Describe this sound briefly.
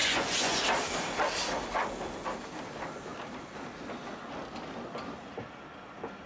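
Steam-hauled train of HGS 2-8-0 locomotives and coaches rolling past: wheels clicking over the rail joints and the locomotives running.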